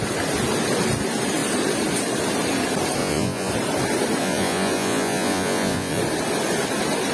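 River water flowing fast over rocks: a steady rushing noise.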